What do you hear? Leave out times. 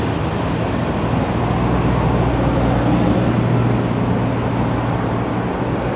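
Steady low outdoor rumble of engine noise.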